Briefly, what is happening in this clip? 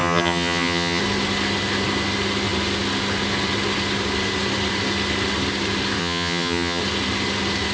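Household washing machine running.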